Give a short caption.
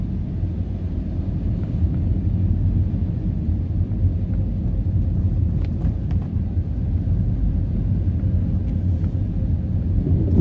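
Steady low rumble of a car's engine and tyres on a wet road, heard from inside the cabin.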